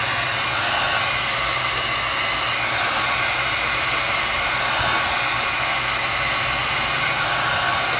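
Heat gun blowing steadily, a constant airy rush with a low hum underneath, as it warms vinyl tint film to make it pliable.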